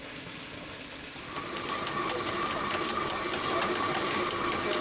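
Water-powered stone mill grinding barley. About one and a half seconds in, a steady hum rises, with sharp irregular ticking about three times a second from the wooden feeder shoe clattering against the turning millstone.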